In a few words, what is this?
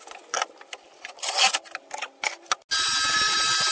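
power tool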